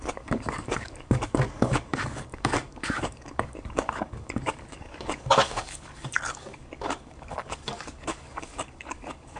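Close-up chewing and biting of a chicken burrito bowl, wet mouth clicks and smacks repeating through. Near the end a paper bag rustles as it is handled.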